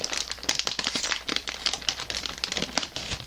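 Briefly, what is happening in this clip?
Plastic potato chip bag crinkling as it is handled: a dense, irregular run of crackles.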